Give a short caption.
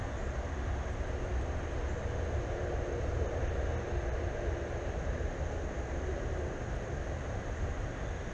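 Steady outdoor background rumble, heaviest in the deep low end, with a faint steady high-pitched hum above it.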